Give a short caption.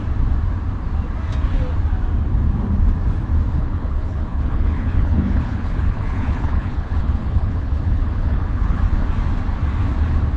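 Inside a coach driving at motorway speed: a steady low engine and tyre rumble with even road noise.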